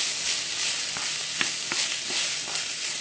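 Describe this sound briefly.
Chopped pork belly with minced garlic sizzling in a hot oiled nonstick frying pan while being stirred with a wooden spoon. A few light knocks come first.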